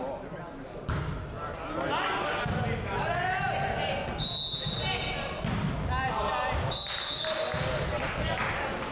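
A volleyball rally in a gym: the ball is struck with two sharp hits, about two and a half and five and a half seconds in, among players' shouts echoing in the hall. Short high-pitched squeals sound twice in the second half.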